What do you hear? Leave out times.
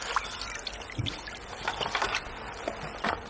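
A few short splashes and light knocks as a small skimmer bream is drawn to the bank on a pole and scooped out of the water in a landing net.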